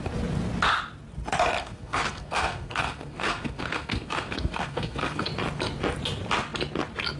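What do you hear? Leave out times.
Close-up chewing and crunching of chunks of chalk.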